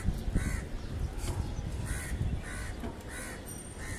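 A crow cawing about six times, the caws coming in pairs, over a steady low background rumble.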